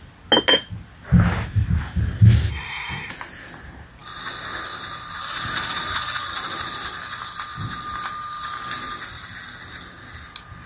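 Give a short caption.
Cast-iron weight plates clink and thud as they are set down.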